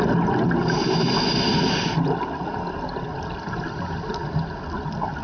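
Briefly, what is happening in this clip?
Underwater ambience heard through a camera housing, with scuba regulator breathing.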